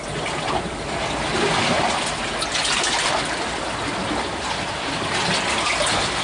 Italia - dentro gli scogli
ho calato, con una cordicella, il mio Zoom H2N, settato su 2 canali surround, negli spazi vuoti tra uno scoglio e l'altro.